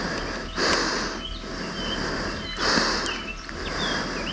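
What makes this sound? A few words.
breathing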